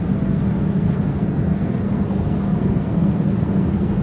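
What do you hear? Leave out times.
Steady cabin noise inside a Boeing 787-9 airliner: an even rush with a low hum, without change.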